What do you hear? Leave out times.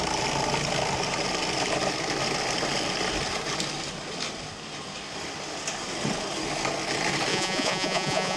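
Food processor motor running steadily.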